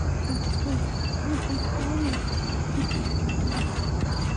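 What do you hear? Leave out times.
Crickets chirping, faint.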